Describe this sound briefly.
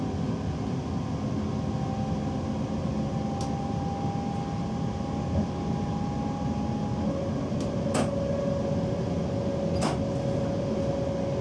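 DB Class 425 electric multiple unit running, heard from inside its driver's cab.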